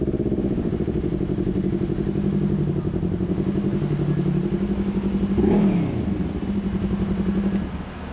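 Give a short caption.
A motorcycle with a custom exhaust being ridden, its engine note rising and falling through gear changes.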